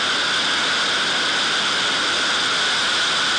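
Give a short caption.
Loud, steady rush of airflow over a camera mounted on the back of a Nimbus-2 sailplane's fuselage in gliding flight.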